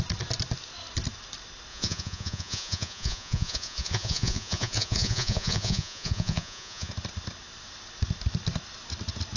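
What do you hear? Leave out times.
Typing on a computer keyboard: irregular runs of quick keystroke clicks broken by short pauses.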